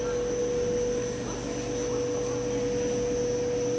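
Polyethylene film blowing machine running: a steady mechanical drone with a steady mid-pitched whine over it and a faint high tone.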